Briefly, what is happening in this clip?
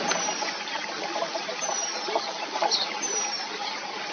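Eurasian penduline tit calling.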